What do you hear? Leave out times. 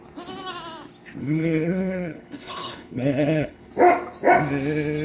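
Domestic goats bleating: about seven quavering calls of differing pitch, some high and some low, from several animals.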